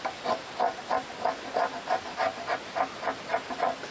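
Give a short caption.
Wooden mallet striking a steel chisel into a timber beam.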